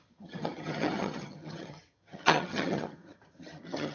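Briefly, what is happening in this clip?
A steel riding-mower deck being shoved under the mower, scraping and rolling across a concrete floor in about four noisy pushes.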